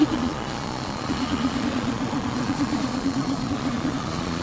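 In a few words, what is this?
motor scooter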